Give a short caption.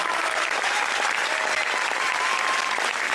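Audience applauding steadily, a dense patter of clapping hands.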